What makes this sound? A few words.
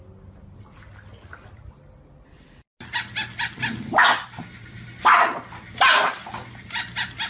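toy dog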